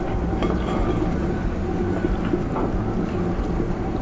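Wooden spatula stirring a thick chicken curry in a metal pot: wet sloshing of the gravy with light scrapes and taps against the pot.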